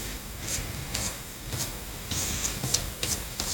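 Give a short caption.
Paintbrush dabbing and scrubbing acrylic paint onto paper.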